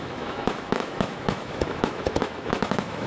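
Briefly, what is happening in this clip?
Fireworks display.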